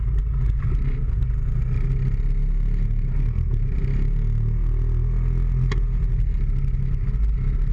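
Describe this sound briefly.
A motorbike's engine running steadily while riding slowly in traffic, under heavy wind rumble on the microphone.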